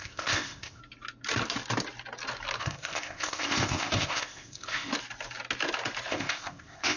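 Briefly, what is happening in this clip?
Battered plastic VHS clamshell case being handled and opened and its cassette moved: a busy run of plastic clicks, rattles and scrapes.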